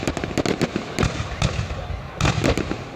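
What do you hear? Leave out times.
Aerial fireworks going off.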